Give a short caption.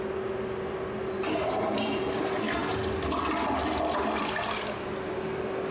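Toto Drake gravity-flush toilet flushing.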